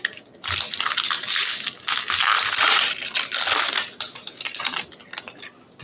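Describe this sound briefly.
A 2020 Bowman baseball card pack's wrapper being torn open and crinkled by hand.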